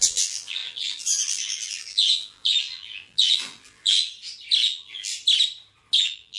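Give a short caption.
Budgerigars chirping and chattering: a rapid, continuous stream of short high chirps and squawks.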